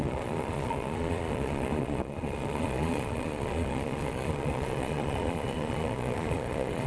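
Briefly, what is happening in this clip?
Freight train of electric locomotives and tank wagons rolling steadily past: a continuous rumble of wheels on rail, with a few steady whining tones most noticeable in the first part.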